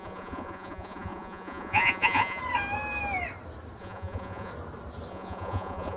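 A rooster crowing once, about one and a half seconds in: a few short choppy notes, then a long held note that falls in pitch at its end. A faint steady low rumble sits beneath it.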